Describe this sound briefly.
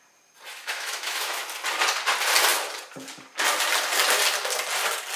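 IKEA KNAGGLIG pine boxes sliding and knocking on a wooden shelf while items are packed in.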